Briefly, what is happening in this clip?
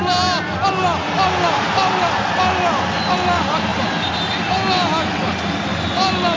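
Excited voices shouting and cheering over steady stadium crowd noise, in reaction to a goal.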